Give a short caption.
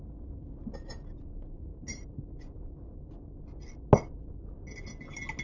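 Ceramic tableware clinking: a few light ringing clinks, one sharp knock.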